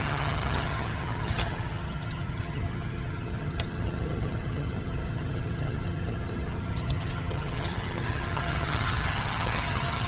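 Footsteps crunching on gravel, a scattering of short irregular crunches, over a steady low rumble.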